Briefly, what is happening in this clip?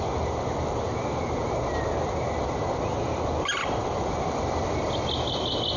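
Black woodpecker nestlings calling faintly from the nest hole.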